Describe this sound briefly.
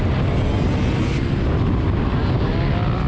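Dirt bike engines running at riding speed: the rider's own green Kawasaki-style dirt bike close to the microphone, mixed with a pack of other dirt bikes, with pitch rising and falling now and then as bikes rev.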